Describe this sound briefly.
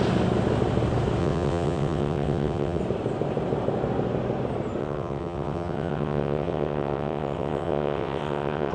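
A Rail Head Treatment Train hauled by British Rail Class 37 diesel-electric locomotives, with English Electric V12 engines, running past with its tank wagons.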